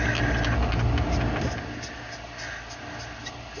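Brush-tip marker dabbing and tapping colour onto cardstock: faint, scattered light taps and scratches of the nib on paper.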